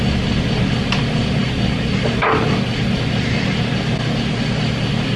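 Steady low motor hum of a kitchen appliance, with one brief sharp sound about two seconds in.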